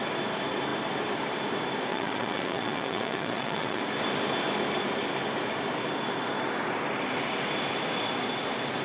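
Metal lathe turning a large metal workpiece: a steady machine hiss of the spinning work and the cutting tool, with a faint high steady whine. The sound drops out completely for about half a second near the end.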